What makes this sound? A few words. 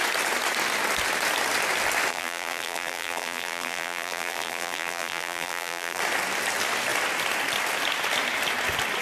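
applause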